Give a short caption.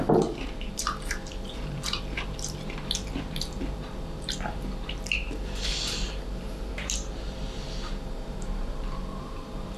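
Close-miked chewing of crisp green mango slices.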